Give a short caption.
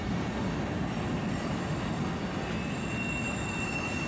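Freight cars rolling past on the rails: a steady rumble of wheels on track.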